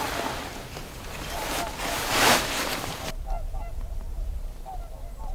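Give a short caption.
A flock of geese honking, many short overlapping calls.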